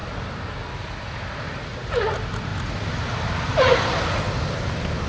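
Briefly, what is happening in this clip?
Boeing B-17G's four radial engines running at low power through the landing, with two short tyre squeals as the main wheels touch down, each dropping in pitch.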